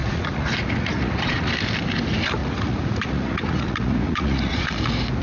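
Steady low outdoor rumble with about half a dozen sharp, scattered clicks and crackles.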